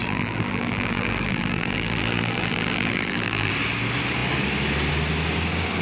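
City bus running close by at a stop, its engine a steady low drone over road and traffic noise. The engine note grows stronger about three and a half seconds in.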